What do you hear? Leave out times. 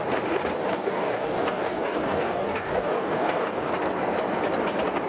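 A 15-inch narrow-gauge passenger train running along the track, heard from aboard a carriage: a steady rumble and rattle of wheels on rail with frequent clicks.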